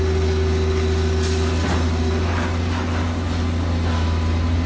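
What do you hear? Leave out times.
Komatsu PW180 wheeled excavator's diesel engine running steadily and loudly while it works.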